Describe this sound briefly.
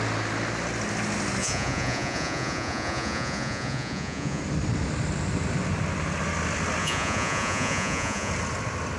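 Heavy diesel trucks passing with engine and tyre noise.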